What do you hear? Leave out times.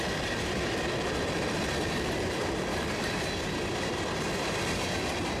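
Freight train cars rolling past at close range: a steady rumble and clatter of steel wheels over the rail joints, with a faint steady squeal from the wheels.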